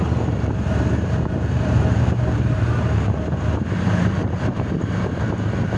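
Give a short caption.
Engine and road noise from inside the cab of a moving vehicle: a steady low hum under a constant rush of noise.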